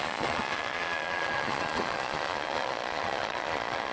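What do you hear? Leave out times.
Steady background of road vehicles running, with a low hum, a few sharp clicks and a faint gliding tone.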